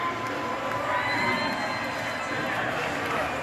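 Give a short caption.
Large baseball stadium crowd: thousands of fans shouting and cheering at once, a steady wall of overlapping voices with a few held shouts standing out.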